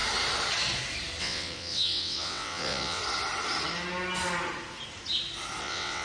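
A dairy cow mooing once, a long call about four seconds in, over the steady hum of the milking shed machinery.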